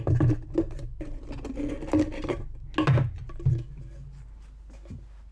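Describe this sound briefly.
Die-cast toy cars and small metal enamel paint tins clattering together as they are tipped and shaken out of a jar onto a cutting mat.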